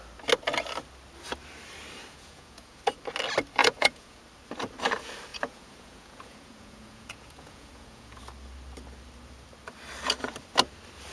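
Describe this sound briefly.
Scattered clicks, taps and rustling from hands and a handheld camera moving about a car's centre console.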